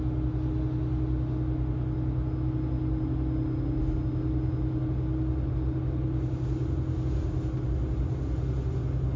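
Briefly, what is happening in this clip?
KiHa 40 diesel railcar's engine heard from inside the car as the train pulls away.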